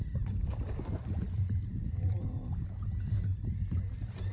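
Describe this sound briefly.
Wind rumbling on the microphone and sea water slapping against an inflatable boat's hull, with scattered small knocks.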